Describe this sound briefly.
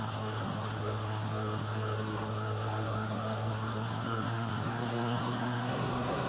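Airboat's engine and large air propeller running steadily at speed: a loud, even drone with a constant low hum.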